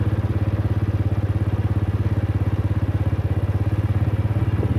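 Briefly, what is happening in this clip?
Small motorcycle engine running steadily under way, a fast even chugging hum.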